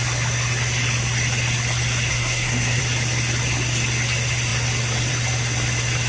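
Oxygen-fuel glassworking bench torch burning with a steady hiss over a constant low hum, while borosilicate glass is heated in its flame. One short click near the end.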